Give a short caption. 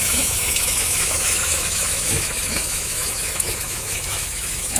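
Pigs in a pen giving a few short, faint grunts, over a steady hissing rush like running water.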